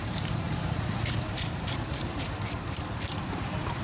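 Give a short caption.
A large katla carp being cut and scraped on an upright boti blade.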